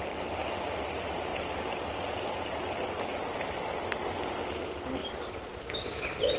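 Birds calling over a steady outdoor hiss. From about five and a half seconds in come repeated short, low, hooting notes, alongside higher chirps.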